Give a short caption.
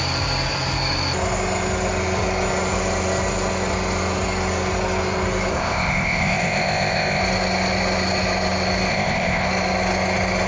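Milling machine running an end mill through hardened D6 tool steel under coolant.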